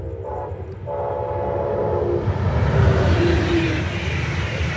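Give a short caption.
Brightline passenger train blowing its horn in the long-long-short-long grade-crossing signal as it approaches, the first blast fainter than the rest.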